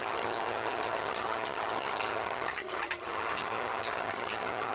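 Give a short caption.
Breadcrumb-coated tiger prawns deep-frying in smoking-hot oil in a wok: a steady sizzle full of small crackling pops.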